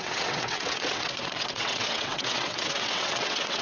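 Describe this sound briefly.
Heavy rain mixed with hail pelting the car's roof and windscreen, a dense, unbroken patter of hard impacts heard from inside the cabin while driving.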